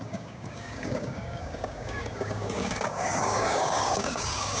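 Skateboard wheels rolling on concrete, the rumble building over a few seconds, with several sharp clacks of the board striking the concrete. The last clacks come as the skater bails and the board comes loose.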